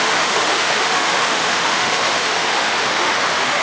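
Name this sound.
creek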